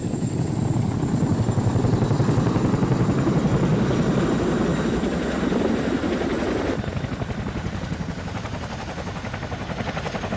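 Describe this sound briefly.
AH-64D Apache helicopter running, its rotor making a rapid, even beat over the high steady whine of its twin turboshaft engines.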